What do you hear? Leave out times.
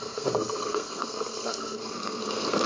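Hands scrubbing shampoo lather through wet hair close to the microphone.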